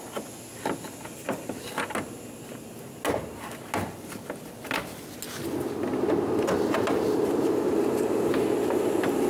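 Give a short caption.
Plastic push clips being pried out of the top of a car grille with clip removal pliers: a scatter of sharp clicks and snaps, some in quick runs, others spaced out. A steady low hum comes and goes in several stretches between them.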